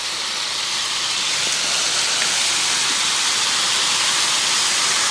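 Sauce boiling and sizzling in a hot pan, a steady hiss that grows slightly louder; it is being brought to the boil and thickened with starch.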